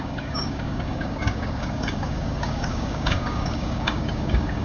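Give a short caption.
Antique farm tractors driving slowly past in a line, their engines running steadily at low speed, with scattered light clicks.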